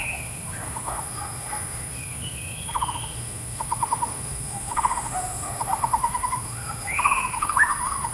Hualong Ln., Yuchi Township - Bird calls
Bird sounds
Zoom H2n MS+XY